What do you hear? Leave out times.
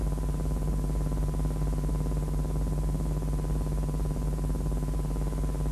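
Steady low electrical hum with an even hiss and a faint thin high tone, unchanging throughout: the background noise of a transfer of soundless archive film.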